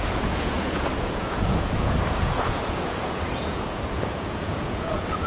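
Steady rush of river water pouring over a low weir, with wind rumbling on the microphone.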